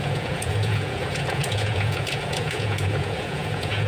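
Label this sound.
machine hum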